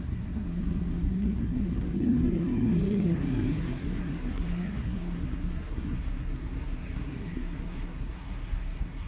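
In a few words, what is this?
traffic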